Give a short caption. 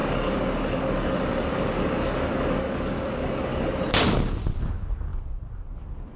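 A pressure-cooker IED detonating.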